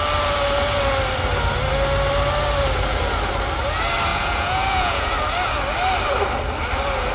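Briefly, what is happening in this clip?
Battery-powered chainsaw cutting through a thick hardwood log.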